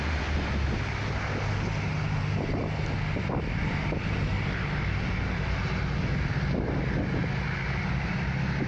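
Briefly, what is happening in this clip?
Passenger hovercraft's engines and twin ducted propellers running with a loud, steady drone as the craft leaves the shingle beach and heads out over the sea, with wind buffeting the microphone.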